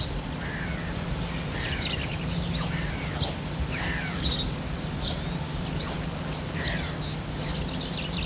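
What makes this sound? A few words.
bird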